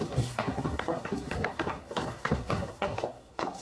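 Quick footsteps going down a wooden staircase: a run of short knocks, about four or five a second.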